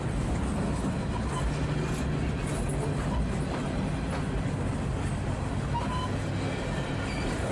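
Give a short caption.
Freight train of refrigerated boxcars rolling past close by: a steady, loud noise of steel wheels on the rails, with faint clicks here and there.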